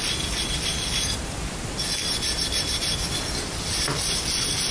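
Abrasive block scrubbing a wet steel plane iron, a faint, steady rub-and-scrape with a short break about one and a half seconds in. The rust is coming off easily after an overnight Evapo-Rust soak.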